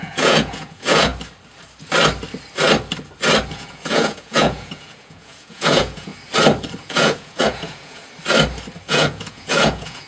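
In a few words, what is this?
knife carving wood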